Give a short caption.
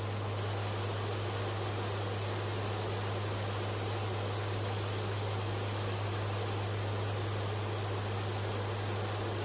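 Flight-deck noise of a WC-130J Super Hercules in flight: the steady drone of its four turboprop engines and propellers, a constant low hum under an even hiss.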